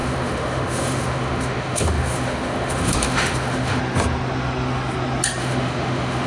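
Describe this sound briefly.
Scattered sharp clicks and knocks, about half a dozen, with some rustling, from the hard plastic filter and tube of an AEM cold air intake being pushed and turned into place by hand, over a steady low hum.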